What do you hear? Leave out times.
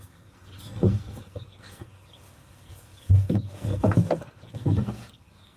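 A heavy rubber feed tub knocking against wooden fence rails and the ground as a bull butts and tosses it with its head: a series of irregular dull thumps.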